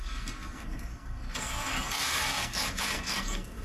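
Cordless drill-driver running up about one and a half seconds in, driving a screw into a pre-drilled hole in plywood, loudest for a moment just after two seconds.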